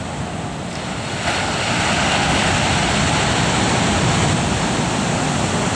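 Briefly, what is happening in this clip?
Ocean surf breaking on a beach.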